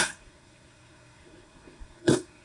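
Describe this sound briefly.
A person coughing and clearing their throat in four separate bursts.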